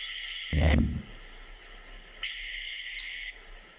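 Internet-call line breaking up: a thin hiss cuts in and out abruptly twice, with a short muffled low burst about three-quarters of a second in, the sign of a failing connection.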